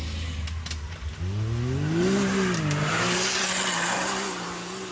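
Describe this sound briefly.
Can-Am Maverick X3 side-by-side with an HMF dual Titan exhaust.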